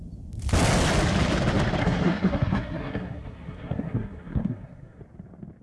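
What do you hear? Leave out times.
Thunder: a low rumble builds.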